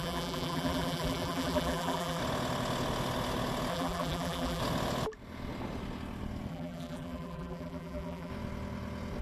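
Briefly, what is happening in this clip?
Diesel engine of a 2013 Volvo MC110C skid steer loader running steadily.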